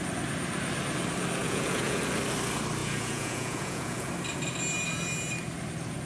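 Tracked rice combine harvester's engine running steadily under load as the machine crawls through mud. A brief high-pitched squeal cuts in about four and a half seconds in and stops after about a second.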